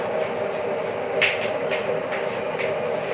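Chalk writing on a blackboard: four short taps and scrapes from about a second in, the first the loudest, over a steady room hum.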